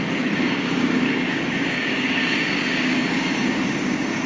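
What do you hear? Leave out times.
Boeing E75 Stearman biplane's radial engine running at takeoff power as the plane rolls, lifts off and climbs away.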